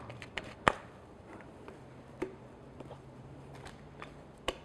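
Spatula scraping whipped cream out of a glass mixing bowl and knocking against it: a scattering of light clicks and taps, the sharpest about a second in and again near the end.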